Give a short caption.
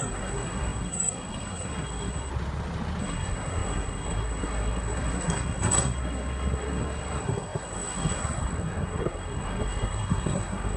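Traffic heard from a moving bus.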